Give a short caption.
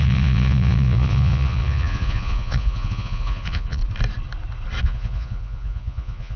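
Royal Enfield Bullet Electra 350 twin-spark single-cylinder engine running as the motorcycle rides along a rough lane.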